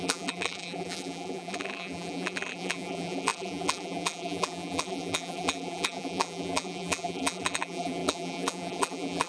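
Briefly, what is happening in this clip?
Hammer blows on a red-hot farrier's rasp laid on a steel anvil, the bar being forged.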